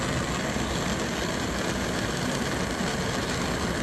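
Steady, even background noise with a low hum, unchanging and with no distinct strokes or knocks.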